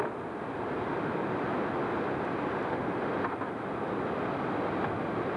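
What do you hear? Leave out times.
Steady, loud roar of whitewater pouring down a waterfall.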